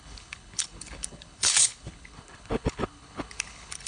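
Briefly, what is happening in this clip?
Irregular sharp clicks and small clacks of a Contarex SLR body and its metal parts being handled and taken apart, a dozen or so, with some duller knocks and handling noise between.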